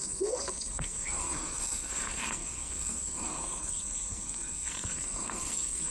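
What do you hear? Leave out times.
Insects in a wet field: a steady high-pitched drone.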